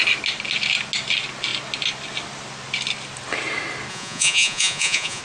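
Allen wrench turning and rattling in the threaded holes of a metal chainsaw conversion bracket while the threads are checked for burrs. It makes a run of small quick metallic clicks, a brief scrape, then a few sharper clicks near the end.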